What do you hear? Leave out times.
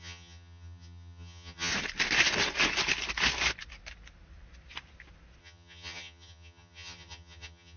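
Plastic LEGO poly bags crinkling and paper instruction booklets rustling as they are handled. The sound comes in four soft bursts.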